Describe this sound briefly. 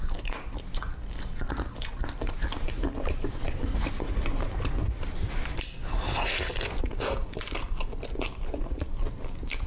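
A person biting into and chewing a soft glazed cake doughnut close to a clip-on microphone, with many small mouth clicks throughout.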